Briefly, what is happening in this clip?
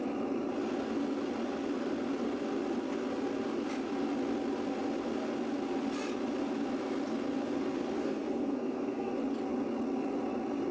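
Small foundry furnace running at full fire while melting aluminium: a steady, loud rush of forced air and flame with an even hum, broken only by a few faint ticks.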